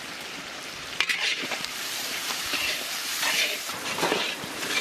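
Sliced onions sizzling in hot mustard oil in a metal kadai, just salted, while a spatula stirs them. The sizzle is a steady hiss that grows a little louder, with a few light scrapes of the spatula.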